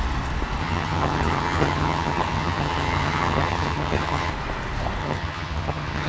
river Spree canal, Unterwasserstraße, Berlin, Germany - night, water fall, walking
river flows in the opposite direction here, night crows
Sonopoetic paths Berlin
3 September 2015